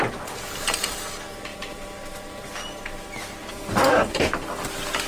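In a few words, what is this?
brush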